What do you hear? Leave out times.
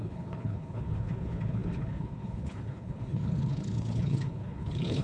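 Engine and road noise of a moving van, heard from inside the cabin.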